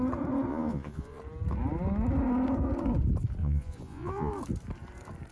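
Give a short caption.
Herd of cows and calves mooing while being driven along a paved road: four long calls, the last one higher-pitched.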